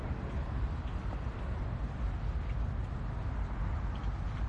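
Steady, loud, low rumbling noise outdoors: wind buffeting the microphone, mixed with road traffic on the adjacent road.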